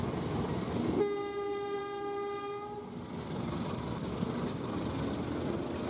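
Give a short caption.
Two coupled CC203 diesel-electric locomotives hauling a train past, their diesel engines running under a steady rumble of wheels on rail.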